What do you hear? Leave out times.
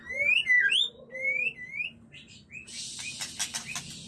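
White-rumped shamas giving mating calls: bursts of fast, rising chattering notes and rapid clicks.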